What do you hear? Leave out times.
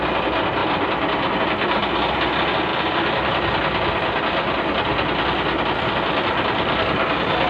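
Fishing boat's inboard engine running steadily at a constant speed, a loud unbroken drone.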